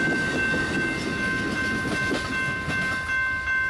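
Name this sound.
passenger train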